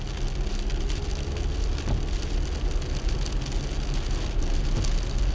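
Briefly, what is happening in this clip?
A car driving in the rain: steady road and tyre noise on a wet road.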